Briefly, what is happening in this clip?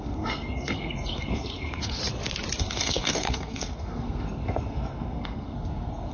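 A songbird singing outside, repeated runs of short high chirps, over steady low background noise.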